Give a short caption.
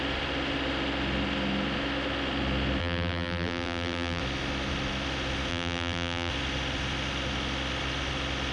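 John Deere compact tractor's diesel engine idling steadily.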